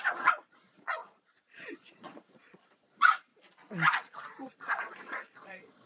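Pug barking and snapping in a string of short, sudden outbursts, guarding a marker held in its mouth as someone tries to take it away.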